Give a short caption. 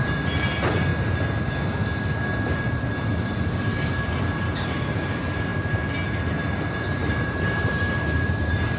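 Autorack freight cars rolling past.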